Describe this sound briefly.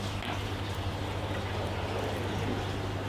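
Coral cutters snipping branches off an Acropora colony.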